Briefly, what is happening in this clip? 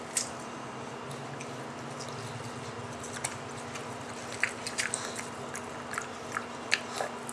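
A pug licking and mouthing a wedge of watermelon held out to it, lapping at the flesh rather than biting: scattered short wet smacks and slurps over a steady background hum.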